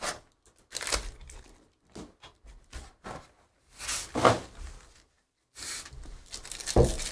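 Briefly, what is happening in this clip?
Trading-card hobby box and its foil packs being handled and torn open: irregular rustling, crinkling and tearing of wrapper and cardboard, with a few louder scrapes.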